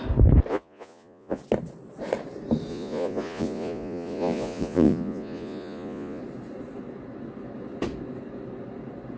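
Handling noise from a phone being moved around and set down: a loud thump about half a second in, scattered knocks and rubs, a second loud thump about five seconds in, then a faint click about eight seconds in, with quiet room noise between.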